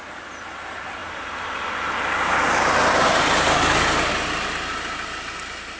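A van driving past close by: engine and tyre noise swells to a peak about three seconds in, then fades away.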